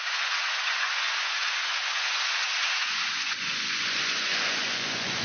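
Steady hiss of heavy storm rain driven by strong wind; about three seconds in, a low rumble joins it and runs on.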